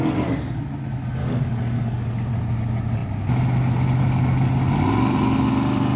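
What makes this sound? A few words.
race car engine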